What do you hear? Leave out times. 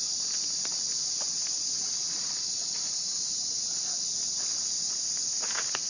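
A steady, high-pitched drone of calling insects, with faint scattered clicks beneath it.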